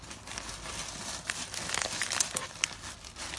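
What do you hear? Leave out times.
Clear plastic bags of wax melts crinkling as they are handled in a cardboard box, in many small crackles.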